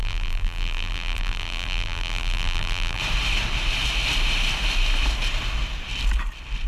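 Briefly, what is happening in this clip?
Wind buffeting the microphone of a helmet-mounted camera on a downhill mountain bike ridden fast down a dirt trail, a heavy low rumble, with steady hiss from the tyres on the dry dirt and gravel.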